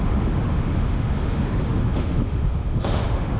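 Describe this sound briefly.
Wind rumbling on the microphone and road noise from a moving vehicle in city traffic.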